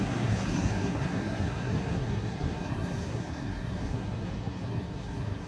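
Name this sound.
freight train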